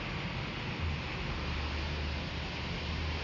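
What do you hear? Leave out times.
Old 1977 Fujitec lift's machinery running.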